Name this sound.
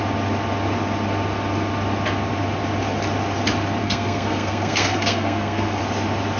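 machine hum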